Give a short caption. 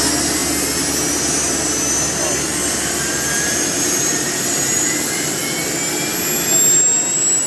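Helicopter engine starting up in the cockpit with the doors off.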